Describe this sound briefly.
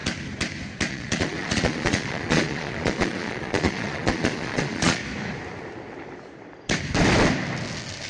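Fireworks going off in quick succession: rapid shots and crackling bursts.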